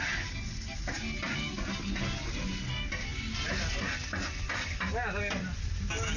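Meat sizzling on a flat steel taco griddle while a wide metal blade scrapes and taps on the griddle, chopping and stirring it in quick, irregular knocks.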